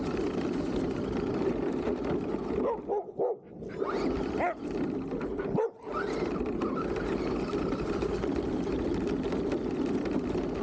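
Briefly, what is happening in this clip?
RC car's drivetrain running as it drives over leaf-covered dirt, heard from on the car, a steady whirring noise that cuts out briefly several times. Dogs chasing it yip and bark now and then.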